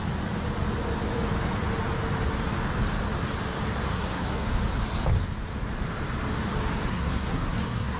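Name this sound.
background rumble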